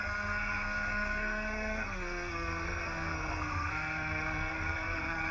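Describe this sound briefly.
125cc two-stroke TAG kart engine at race pace, heard onboard.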